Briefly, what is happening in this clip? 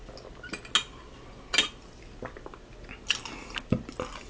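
A person chewing food quietly, close to the microphone, with many short wet mouth clicks and smacks at irregular intervals; the food is White Castle crinkle-cut fries.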